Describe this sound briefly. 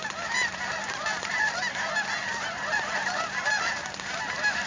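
A large flock of geese honking continuously overhead, many birds calling at once in a dense, overlapping chorus of short honks.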